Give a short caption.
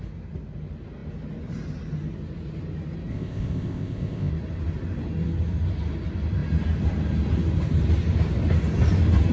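Freight train's covered hopper cars rolling past.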